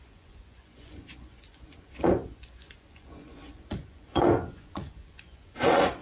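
Three short rubbing scrapes about two seconds apart, the middle one the loudest, with a couple of light clicks between them.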